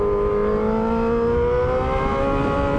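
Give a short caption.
Yamaha YZF-R6 sport bike's inline-four engine running under way, its pitch climbing slowly and smoothly as the bike gathers speed.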